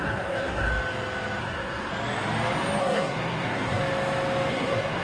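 John Deere self-propelled forage harvester running while chopping grass into a tractor-drawn silage trailer: a steady machine drone with a high whine held over it, the whine lifting slightly in pitch about two seconds in.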